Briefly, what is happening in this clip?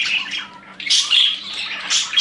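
Budgerigars chattering, a dense run of quick chirps and squawks.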